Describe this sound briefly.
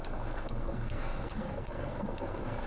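A trolling fishing reel's ratchet ticking in irregular quick clicks with a fish on the line, over the steady low rumble of the boat running.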